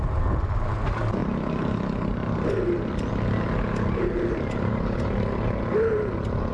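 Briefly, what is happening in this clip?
Steady wind noise buffeting an action camera's microphone while cycling, mixed with road noise.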